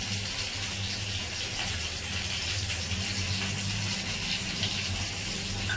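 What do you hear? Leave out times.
Lamb chops sizzling steadily in a nonstick frying pan over a gas burner, with a low steady hum underneath.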